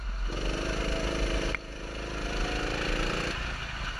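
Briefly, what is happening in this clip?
Go-kart engine running hard on the track, its pitch rising and falling with throttle through the corners, and the level dipping sharply for a moment several times.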